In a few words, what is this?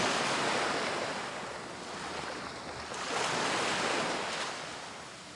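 sea waves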